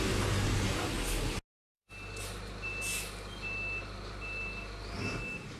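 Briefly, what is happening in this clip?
Cab noise of a Mercedes-Benz city bus running.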